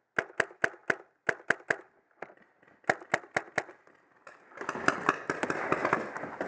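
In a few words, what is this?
paintball gun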